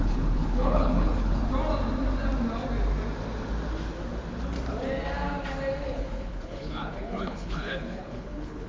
linz taubenmarkt - linz, taubenmarkt bei nacht
linz, taubenmarkt bei nacht